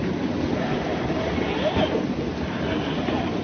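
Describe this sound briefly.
Steady rush of flowing river water, with faint voices in the background.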